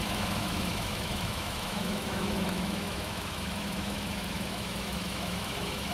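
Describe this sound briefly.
FAW Oley's 1.5-litre naturally aspirated 16-valve DOHC inline-four idling steadily with the hood open.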